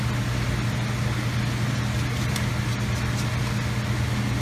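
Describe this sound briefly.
Steady low hum in the room, with faint scratches of a paintbrush scrubbing wet paint on paper.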